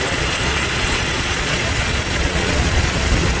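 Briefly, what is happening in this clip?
Gravy sizzling on a hot sizzling plate under grilled meat, a steady hiss.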